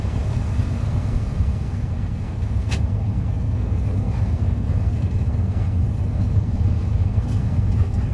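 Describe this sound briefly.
Steady low drone of an intercity coach's engine and tyres at highway speed, heard from inside the cabin.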